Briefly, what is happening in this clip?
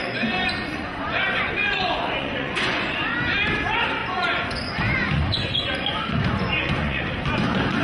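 Basketball play on a hardwood gym floor: the ball bouncing and sneakers squeaking in many short chirps, with voices in a large, echoing hall.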